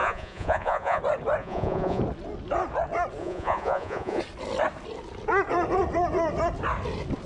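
Dogs barking and yipping in quick strings as they chase a passing bicycle, with the loudest run of barks about five and a half seconds in.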